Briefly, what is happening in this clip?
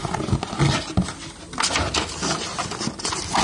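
A cardboard shipping box being handled and opened by hand: scattered short taps and knocks from the flaps, with brief scraping and paper rustling.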